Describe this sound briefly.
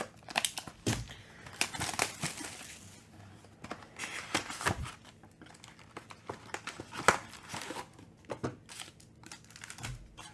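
Shiny 2021 Panini Select UFC card-pack wrappers being torn open and crinkled by hand, in irregular bursts, with a few sharp taps as packs and cards are handled.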